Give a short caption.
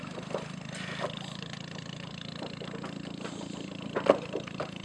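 Swamp water buffalo clambering down a wooden log ramp into the water: irregular sharp knocks of hooves on the timbers.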